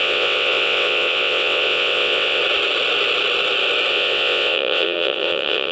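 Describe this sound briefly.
A President McKinley CB radio on channel 19 receiving a reply to a radio check.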